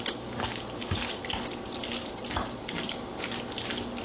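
A black plastic spoon stirring a thick cream sauce through chicken, spinach and mushrooms in a ceramic casserole dish: soft wet stirring, with a few sharper clicks scattered through.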